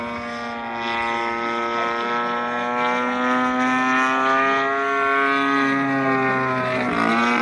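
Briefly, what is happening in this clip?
Engine and propeller of an aerobatic radio-controlled Extra NG model airplane in flight, one pitched motor note that keeps changing with the throttle.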